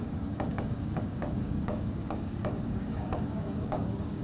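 Marker pen writing on a whiteboard: a run of short, irregular scratchy strokes, a couple a second.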